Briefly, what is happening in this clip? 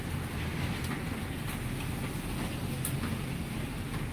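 Steady low rumble of a gas wok burner running, with a few sharp kitchen clatters.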